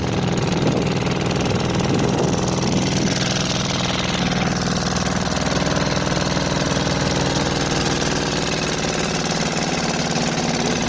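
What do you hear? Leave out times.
Small inboard engine of a wooden fishing boat running steadily at a constant speed while the boat is under way.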